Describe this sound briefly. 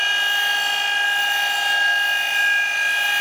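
Surface grinder's wheel spindle motor starting up.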